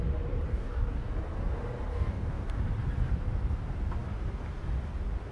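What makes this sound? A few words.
street ambience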